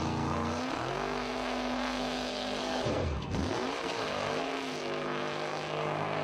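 Formula Offroad buggy engine at high revs, driving up a steep dirt hill climb. The revs rise about a second in, dip sharply and pick up again twice near the middle as the throttle comes off and on, then hold high.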